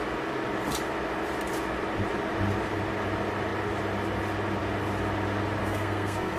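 Eggs cooking on the stove in a stainless steel pan: a steady hiss with a faint hum. A deeper hum joins about two and a half seconds in and stops a few seconds later, and there are a few faint clicks.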